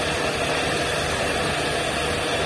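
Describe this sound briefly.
Hand-held hair dryer running steadily: an even blowing hiss with a motor hum underneath.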